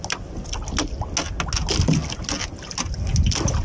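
Irregular sharp clicks and knocks as a jig's hook is worked free of a caught fish's mouth in a small boat, over a low rumble of wind and water.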